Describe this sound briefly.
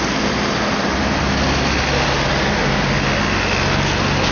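A steady low engine hum under a constant, even hiss of outdoor noise.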